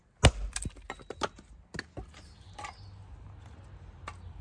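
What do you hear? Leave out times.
Chopping.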